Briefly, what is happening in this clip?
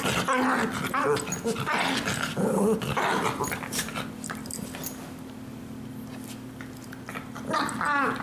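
Two small dogs play-fighting, growling and barking in short bursts.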